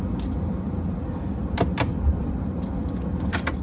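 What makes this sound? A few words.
car trim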